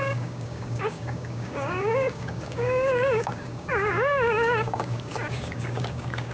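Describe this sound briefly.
Newborn Boxer puppy crying.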